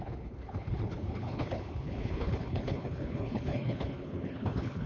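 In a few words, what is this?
train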